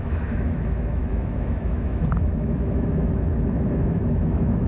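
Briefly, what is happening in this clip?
Steady low rumble of wind and road noise from riding a bicycle along a road, with a few faint clicks scattered through it.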